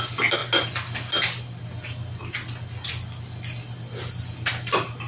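Metal chopsticks and spoon clicking against ceramic bowls while eating, a cluster of sharp clicks in the first second and a half and a few more near the end, over a faint low steady hum.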